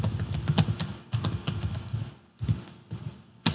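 Typing on a computer keyboard: three quick runs of keystrokes with short pauses between them.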